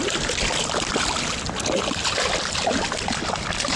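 Splashing in shallow creek water: a hooked trout thrashing at the surface as it is landed by hand, a run of short, irregular splashes.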